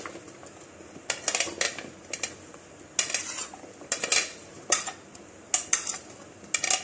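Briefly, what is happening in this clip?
Chopped apple pieces being tipped and scraped off a ceramic plate into a plastic mixing bowl.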